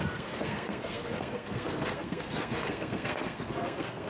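Railroad passenger coach rolling along the track: a steady rumble of wheels on rail, with irregular clicks and clacks as the wheels pass over rail joints.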